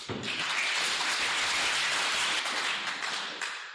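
A room of people clapping: the applause swells in a moment after the start, holds steady for about three seconds, then dies away near the end.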